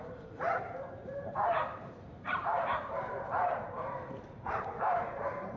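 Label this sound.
dog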